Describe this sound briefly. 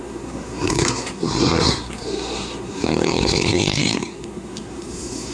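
A sleeping mastiff snoring.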